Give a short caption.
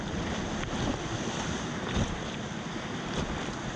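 Rushing whitewater rapids splashing around an inflatable kayak, with wind noise on the microphone and a few brief louder splashes.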